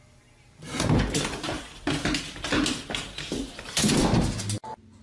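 A run of loud, harsh animal calls, starting about half a second in and lasting about four seconds, cutting off abruptly.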